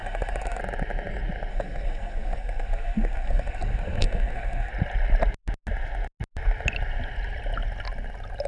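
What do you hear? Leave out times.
Underwater recording: a steady rush of water with a low rumble and a faint droning hum, broken by a few gurgling bubble bursts.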